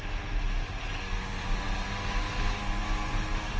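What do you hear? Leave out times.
Motorcycle engine running while riding along a street, its pitch shifting with the throttle, with heavy wind rumble on the helmet-mounted microphone.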